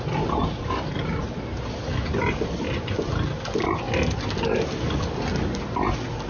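Sows grunting in their crates: short grunts every second or so over a steady low background noise.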